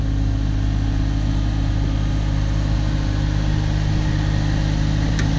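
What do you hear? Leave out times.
Cat 304 mini excavator's diesel engine running steadily under hydraulic work while it moves a large rock.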